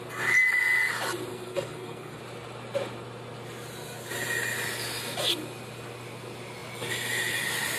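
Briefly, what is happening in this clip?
Band saw running with a steady motor hum, its blade cutting through a wooden block in four separate passes. Each pass adds a louder whining rasp that starts and stops as the wood is fed into the blade and backed out.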